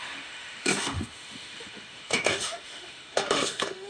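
Metal spatula scraping and stirring potato and carrot pieces frying in oil and masala in a steel kadhai, in about four separate strokes, over a faint sizzle.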